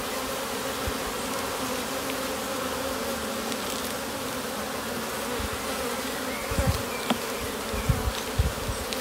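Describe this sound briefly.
Honeybee colony humming steadily from an opened hive as its comb frames are handled.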